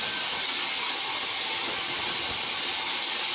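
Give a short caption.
Large band saw mill running and sawing log slabs: a steady high-pitched hiss and whine with no let-up.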